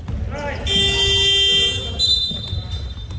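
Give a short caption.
Basketball game sounds in a large gym hall: a ball bouncing and players shouting on the court.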